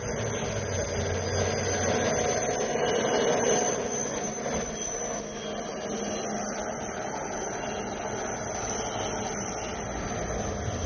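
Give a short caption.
Freight train wheels squealing on the rails, several steady high-pitched tones over a rumble.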